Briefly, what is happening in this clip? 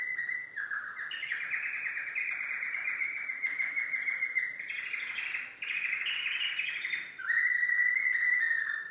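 Domestic canary singing: a few short whistled notes and chirps, a brief pause.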